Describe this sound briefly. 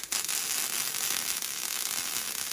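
MIG welder tacking a steel hub onto a steel plate.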